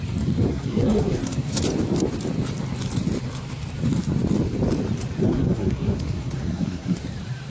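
A horse cantering on grass, its hoofbeats thudding in a repeating rhythm that grows fainter as the horse moves away toward the end.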